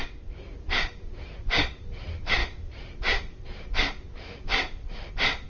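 A woman doing breath of fire, the yogic breathing exercise: a run of short, forceful exhales with the belly pulled in, about one every three-quarters of a second, with soft passive inhales between.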